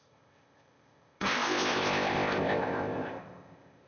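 A 107mm rocket launching: a sudden blast of rocket-motor noise about one and a half seconds in, holding loud for about two seconds and then fading away.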